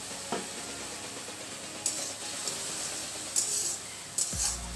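Potatoes in spice paste sizzling in a metal kadai with a little water just added, and a steel spatula scraping across the pan in several short strokes from about two seconds in.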